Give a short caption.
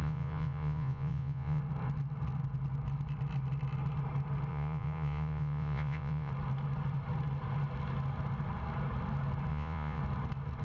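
Steady low rumble of wind buffeting and road vibration picked up by a handlebar-mounted camera on a road bike riding fast downhill.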